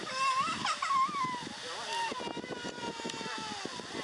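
Voices speaking, with one long drawn-out vocal sound in the second half, over soft knocks and handling noise.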